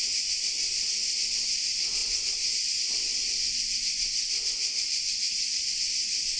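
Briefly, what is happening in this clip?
A chorus of cicadas buzzing loudly and without a break: a continuous high-pitched shrill.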